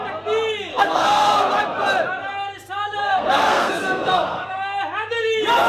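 A man reciting Punjabi devotional verse (kalam) in a loud, impassioned voice through a PA system, in drawn-out rising and falling phrases with short breaks between them.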